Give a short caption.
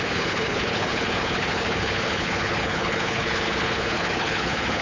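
A motor-driven machine running steadily, giving an even mechanical hum with a low drone and a few steady tones underneath.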